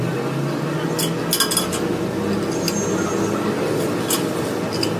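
Steel parts and hand tools clinking against each other, with a quick cluster of clinks about one and a half seconds in and a few single clinks later, over a steady machine hum.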